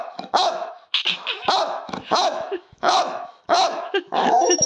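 Bulldog-type dog barking over and over, about one short bark every two-thirds of a second: demand barking for cuddles and attention.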